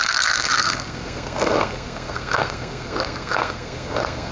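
A bite into a crisp, flaky deep-fried onion samosa: one loud crunch, then about five softer crunches as it is chewed. The crunch is the sign of a crisp pastry shell fried at moderate heat.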